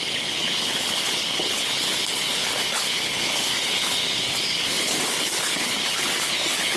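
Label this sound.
insects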